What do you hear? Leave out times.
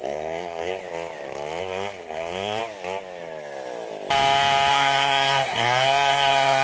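Large two-stroke chainsaw running at full throttle, rip-cutting lengthwise through a hard matoa log.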